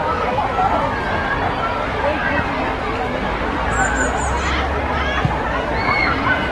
Gertrudstraße, Berlin, Germany - Enjoying open air swimming
Such beautiful warm weather - 28C, sun and blue sky. Kids, and others, enjoying open air swimming pools is one of Berlin's definitive summer sounds. Regularly mentioned as a favourite. The loudspeaker announcements reverberate around the lake.
Deutschland, 16 June 2021, ~17:00